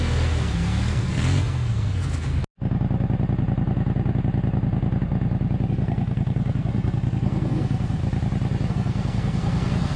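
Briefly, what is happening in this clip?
ATV engines revving up and down as the quads churn through a mud hole, with water splashing.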